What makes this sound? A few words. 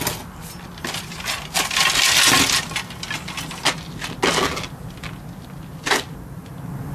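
handling noise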